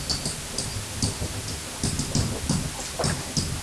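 Stylus pen of an interactive whiteboard tapping and sliding on the board while handwriting words: irregular light clicks, a few each second.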